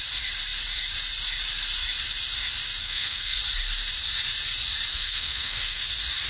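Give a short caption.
Wind-up toy being wound with about a dozen short, uneven twists of the key.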